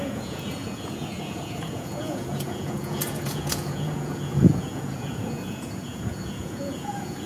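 Outdoor ambience: a faint, evenly repeating chirp about two or three times a second over a steady high whine. A few soft clicks come near the middle, and a single short thump follows about four and a half seconds in.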